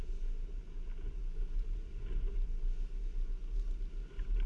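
Motorboat engine running steadily under way while trolling for tuna, a low rumble mixed with the wash of the wake and wind noise.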